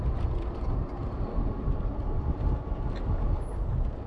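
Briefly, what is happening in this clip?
Wind rushing over the microphone and the rumble of tyres rolling on an asphalt path, heard from a moving bicycle.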